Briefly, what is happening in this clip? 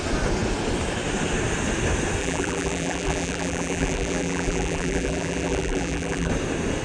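Steady rush of churned water and wind from a moving riverboat, with its red paddlewheel turning through the water.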